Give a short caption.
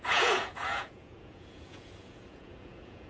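RC boat drivetrain spinning on the bench: the drive motor turns a .150 flex shaft through its Teflon liner and a freshly greased strut with a steady, even running sound.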